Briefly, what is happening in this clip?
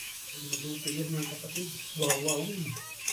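Hot oil sizzling in a frying pan while a metal fork scrapes and clicks against a ceramic plate, pushing fried eggplant off it into the pan.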